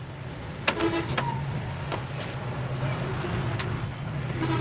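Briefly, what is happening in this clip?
Small metal starter-motor parts (armature, pinion drive, fork lever) clicking and knocking as they are picked up and set down on the workbench, a handful of sharp taps with two short rattles, over a steady low hum.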